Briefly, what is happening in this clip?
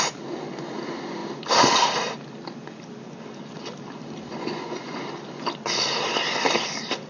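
Close-miked eating of instant noodles.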